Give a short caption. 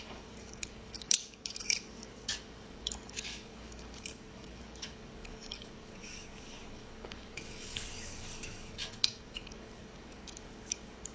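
Hands handling an aluminium drink can and thin wire: irregular small metallic clicks and taps.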